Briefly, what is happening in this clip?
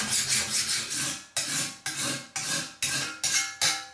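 Steel knife blade being hand-sharpened with a file or stone held in the hand.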